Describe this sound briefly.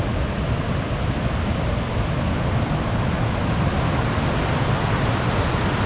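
Waterfall: a steady, loud rush of falling water.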